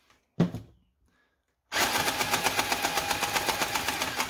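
A click as a spade connector is pushed onto the drill battery, then about two seconds in the Nerf Vulcan EBF-25's electric drive starts and runs, powered by a 20-volt drill battery, with a loud, fast, even rattle as the firing mechanism cycles.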